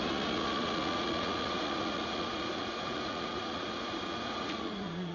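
1969 Hoover Dustette Model 2614B handheld vacuum cleaner's mains motor switched on with a click, spinning up within half a second to a steady whine and running smoothly, the first test of the vintage machine. About four seconds in there is a click and the motor winds down, its pitch falling.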